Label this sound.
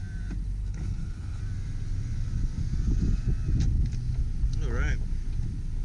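power window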